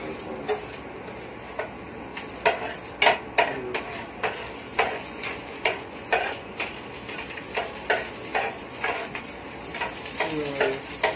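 Chopped garlic sizzling in oil in a nonstick frying pan, with a spatula stirring it and tapping and scraping against the pan in irregular sharp knocks.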